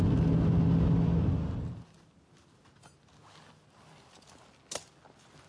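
Steady cabin rumble of a Ford Maverick pickup under way, engine and road hum, that cuts off abruptly about one and a half seconds in. Near quiet follows, with a few faint ticks and one sharp click about four and a half seconds in.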